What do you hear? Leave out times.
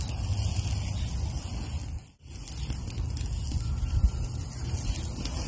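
Steady outdoor background noise, a low rumble under a high hiss.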